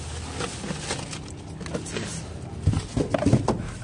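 Thin plastic bagging crinkling and rustling as a gloved hand rummages through bagged floral foam bricks, with a burst of louder crackling about three seconds in.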